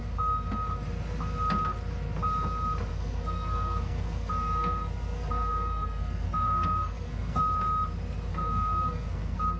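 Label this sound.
excavator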